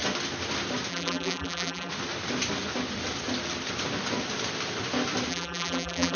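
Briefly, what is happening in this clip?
Heavy rain falling on tree leaves and grass: a steady hiss with many individual drops ticking through it.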